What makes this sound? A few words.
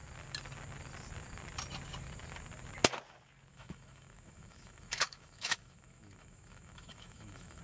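duck call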